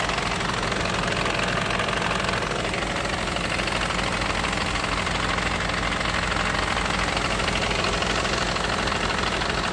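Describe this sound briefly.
Mercedes-Benz bus engine idling steadily, heard close up at its accessory belt drive, where the ribbed belt turns the two alternators.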